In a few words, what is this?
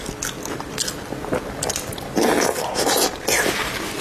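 chewing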